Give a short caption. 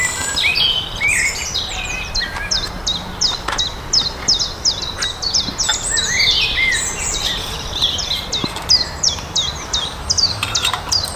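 Songbirds chirping and singing continuously. Over them come a few sharp clicks and knocks from handling a Trangia spirit stove, its burner and a matchbox.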